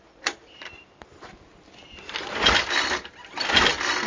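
Recoil pull-starter of a Troy-Bilt TB516EC lawn edger pulled twice, a little over a second apart, the engine turning over without yet catching. There is a sharp click about half a second in.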